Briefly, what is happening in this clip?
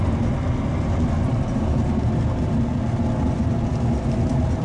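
Single-engine light aircraft's piston engine and propeller running steadily at low power while the plane taxis on a dirt airstrip, heard from inside the cockpit.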